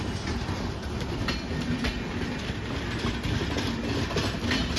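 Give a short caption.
Indian Railways passenger coaches, a mix of older ICF and newer LHB stock, rolling past close by on a departing express.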